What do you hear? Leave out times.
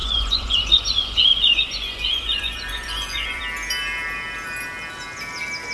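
Ambient soundtrack.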